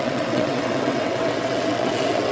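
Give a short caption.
Automated side-loader garbage truck's diesel engine running with a steady hum and a higher whine while its hydraulic arm grabs, lifts and tips a wheeled trash cart into the hopper.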